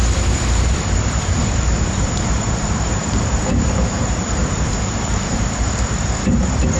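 Crickets trilling steadily, a thin high continuous tone, over a low background rumble, with two soft knocks about three and a half and six and a half seconds in.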